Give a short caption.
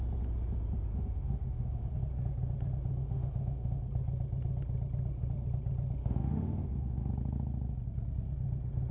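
Harley-Davidson Street Glide's V-twin engine pulling away.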